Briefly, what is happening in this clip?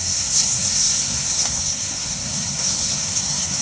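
Chopped choy sum greens sizzling as they are stir-fried in a wok, with a steady hiss that swells a few times as the spatula turns them and a low hum underneath.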